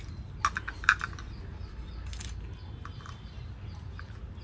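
A handful of faint, scattered plastic clicks and taps from a Beyblade launcher, its toothed ripcord and a metal top being handled, over a low steady hum.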